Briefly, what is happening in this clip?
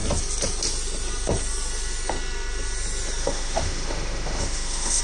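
Orlandoo Hunter OH32M02 1/32 micro crawler's tiny N20 105 rpm gear motor whirring faintly as the truck creeps over rock, with scattered light clicks and knocks from the tyres and chassis on the rock.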